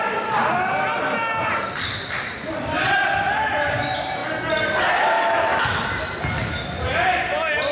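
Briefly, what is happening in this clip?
A basketball bouncing on a hardwood sports-hall floor during live play, under a steady mix of players' and spectators' voices and shouts. Everything echoes in the large hall.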